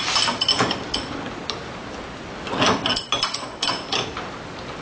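Metal hand tools clinking and tapping: wrenches and sockets handled and tried on a steel nut of a sickle bar's blade coupling. The clinks come in a short cluster at the start and another group a little after halfway, with single taps between.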